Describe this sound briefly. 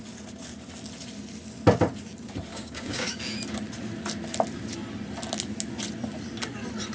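Hands kneading, folding and stretching blue slime with toilet paper mixed in: irregular sticky clicks, crackles and squishes.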